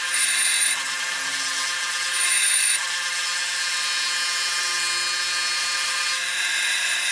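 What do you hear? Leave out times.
Bench grinder wheel grinding a small steel lathe tool bit held by hand, a steady hissing grind that grows louder for a few stretches as the bit is pressed to the wheel.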